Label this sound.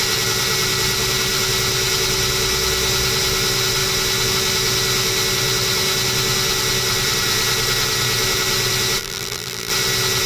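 cordless drill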